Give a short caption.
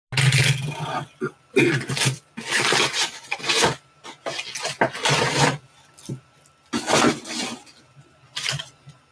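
Cardboard trading-card hobby boxes being slit open, and foil-wrapped card packs pulled out and handled: an irregular run of crinkling, rustling and tapping.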